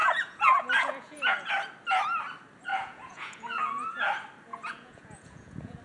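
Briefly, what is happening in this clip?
Beagle hounds baying in short, repeated rising-and-falling cries, several overlapping, as they run a rabbit's scent trail.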